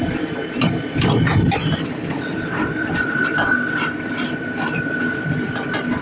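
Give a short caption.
Onboard running noise of an elevated panorama ride train: a steady rumble with scattered knocks and clicks.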